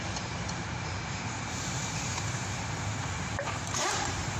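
Steady low background rumble, with a few sharp clicks from hands and parts knocking in an engine bay about three to four seconds in.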